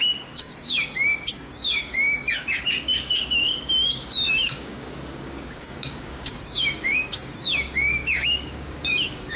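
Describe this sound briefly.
Small birds chirping and trilling in quick runs of high, falling chirps and buzzy trills that stop and start throughout.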